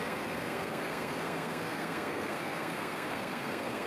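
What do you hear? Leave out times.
Steady rushing water, like the constant pour of an aviary waterfall into a pond, unbroken and even in level.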